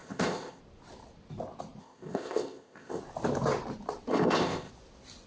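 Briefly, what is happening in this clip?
Books being handled and set on the shelves of a book display stand: irregular knocks and thuds with paper rustling as they are picked up, shuffled and put in place.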